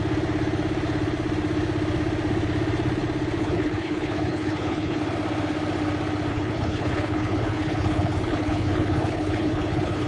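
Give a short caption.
Small single-cylinder diesel engine of the horizontal hopper-cooled kind, running steadily at a constant speed to drive a fish-feed machine.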